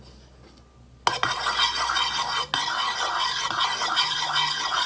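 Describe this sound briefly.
Paintbrush stirring crepe paper dye in water in a bowl.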